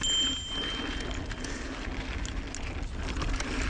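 Wind buffeting an action camera's microphone as a full-suspension mountain bike rolls over packed-dirt pump-track rollers, with scattered clicks and rattles from the bike. A thin high whine is heard for about a second near the start.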